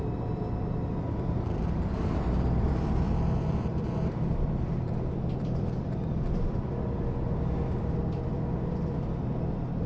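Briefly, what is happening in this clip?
MAN NG 262 articulated city bus's diesel engine idling steadily while the bus stands still.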